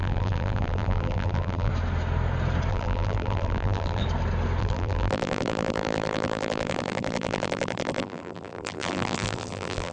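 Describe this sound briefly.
Armoured vehicle's diesel engine running with a steady low rumble.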